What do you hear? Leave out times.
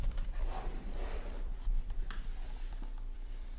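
Cardboard motherboard box being handled and opened.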